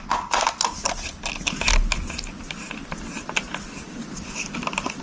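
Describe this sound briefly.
Light, irregular clicks and scrapes of a small Phillips precision screwdriver backing screws out of the plastic underside of a Logitech MX Master 2S mouse as it is handled.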